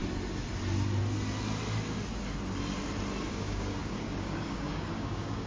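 Wind rumbling on the action camera's microphone, a steady low rumble that swells briefly about half a second in.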